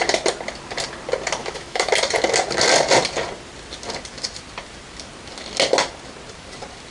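Plastic soft-bait pack crinkling and rustling in the hands as a soft-plastic swimbait is pulled out of it, in irregular crackly spells with a couple of sharper clicks near the end.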